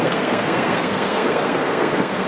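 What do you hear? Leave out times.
Wind buffeting the microphone over the rush of water as fast center-console boats plane past on outboard engines, throwing wakes.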